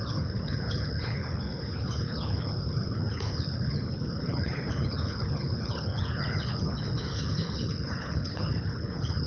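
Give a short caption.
Steady outdoor background noise with a constant high-pitched whine and scattered sharp clicks, with faint bird chirps.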